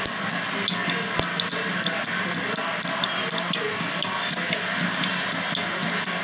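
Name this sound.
crackling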